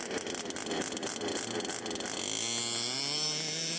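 Small two-stroke engines of gas-powered large-scale RC cars running, the note climbing in a rev from about two seconds in, then the high hiss dropping off suddenly near the end.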